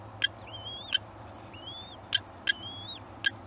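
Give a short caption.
Female common kestrel calling to her newly hatched chick.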